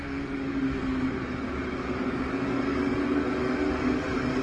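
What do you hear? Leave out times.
Motorcycle engine running under way with steady wind rush, its note climbing slowly and easing back.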